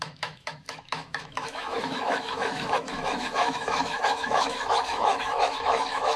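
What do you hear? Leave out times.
Metal spoon beating eggs into milk in a metal pot, scraping and clinking against the pot.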